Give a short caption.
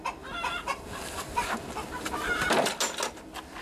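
Birds calling in repeated clusters of short, pitched calls.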